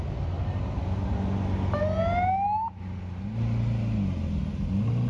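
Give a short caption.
Supercar engines driving slowly past.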